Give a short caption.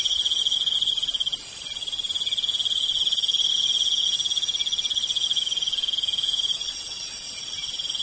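Night-time jungle insect chorus: several insects trilling at once in steady high bands.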